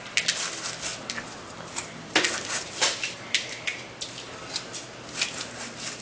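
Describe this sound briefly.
Hands rustling through a flower arrangement's rosemary, fern and rose stems, an irregular scatter of sharp crackles and snaps, over a low steady hum.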